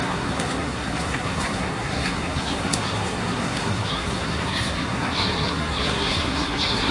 Sevilla, Provinz Sevilla, Spanien - Sevilla, parlament city park, birds
In the city park at the parlament building. The sound of birds in the high palm trees and cars and motorcycles from the nearby street on a warm autum afternoon.
international city sounds - topographic field recordings and social ambiences